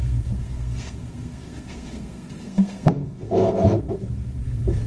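Hands rubbing and pulling a furry windscreen on a Boya shotgun microphone: soft rustling with small clicks, and a louder stretch of rubbing about three seconds in.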